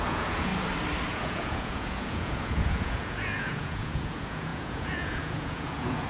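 Wind on the microphone, with a bird giving two short calls about a second and a half apart, midway through.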